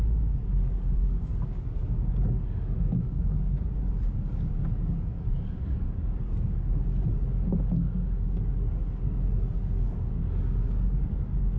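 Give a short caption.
Lada Niva Travel's 1.7-litre four-cylinder engine running steadily at low speed as the car crawls over rough forest ground, with a low rumble and occasional short knocks and thumps from the bumpy going.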